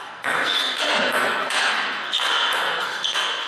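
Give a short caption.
Table tennis ball clicking back and forth off the rubber-faced paddles and the table in two rapid rallies, each hit ringing briefly in the hall.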